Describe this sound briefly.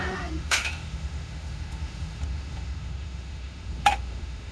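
Steady low hum.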